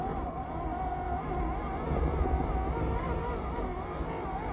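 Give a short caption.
A 1:10 scale RC off-road car's motor and drivetrain running, recorded onboard, with a whine that wavers in pitch as the throttle changes.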